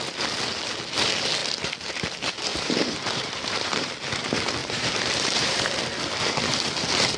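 Gift wrapping crinkling and rustling continuously with small crackles as a package is unwrapped by hand.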